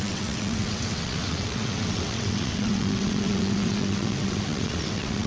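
Steady mechanical drone with a low hum, like distant engine or traffic noise, swelling slightly about two and a half seconds in.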